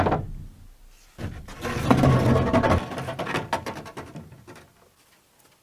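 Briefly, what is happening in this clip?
Timber framing work on a pallet-wood A-frame: wooden boards and rafters knocked into place, in clusters of three sharp wooden knocks.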